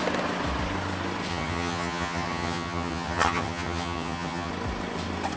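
Subaru Legacy GT's turbocharged flat-four idling steadily, heard from inside the cabin, with a couple of sharp clicks. The engine is switched off near the end.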